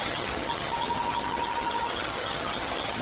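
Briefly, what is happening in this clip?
Steady rush of running water.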